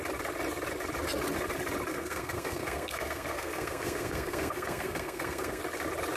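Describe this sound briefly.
Boat engine running steadily: an even drone with a held mid-pitched tone over a low rumble.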